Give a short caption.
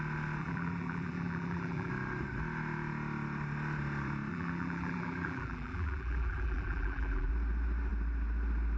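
Ducati 1299 Panigale S's twin-cylinder engine at part throttle in third gear, its pitch stepping with gear changes.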